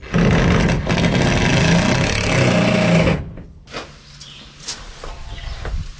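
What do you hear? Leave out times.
Wood being worked by hand in a plywood doorway opening: boards and a metal level knocked, scraped and set into place, with several sharp knocks.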